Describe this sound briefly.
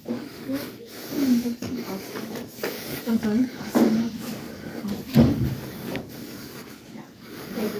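Indistinct voices of people talking in a library, with a few short knocks.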